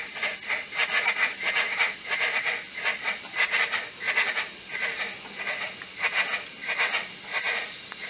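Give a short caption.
Steam-exhaust chuffs from the DCC sound decoder of a Bachmann Double Fairlie model locomotive, played through its small onboard speaker. The beats start slow and quicken steadily as the locomotive pulls away and gathers speed.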